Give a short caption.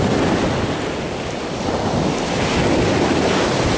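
Sea surf and wind.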